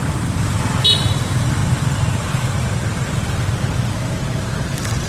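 Steady low rumble of a motorbike engine running. About half a second in there is one short high-pitched squeak, and a faint click near the end.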